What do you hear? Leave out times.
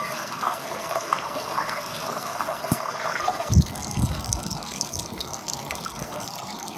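Water trickling and running over waterlogged ground.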